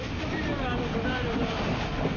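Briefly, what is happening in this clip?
Passenger train running at speed, heard from the open carriage doorway: a steady, loud rumble and rattle of the wheels on the track.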